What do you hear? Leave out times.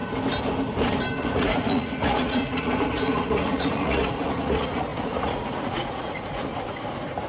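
Electric interurban trolley car running along the track, its motors humming under a steady rumble.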